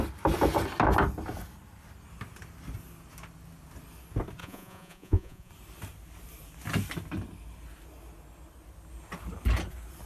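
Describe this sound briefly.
Wooden cabin panels and boards being handled and moved.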